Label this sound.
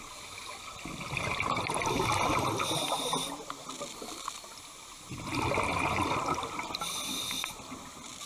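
regulator bubbles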